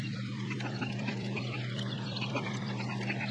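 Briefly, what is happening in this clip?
A steady low mechanical hum over a constant rushing noise, with a few faint clicks.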